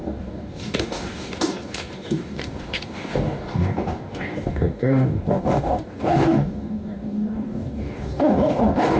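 A long knife sawing back and forth through a smoked brisket's crusty bark onto a plastic cutting board, a quiet rasping scrape, with a man's short "uh" about halfway through.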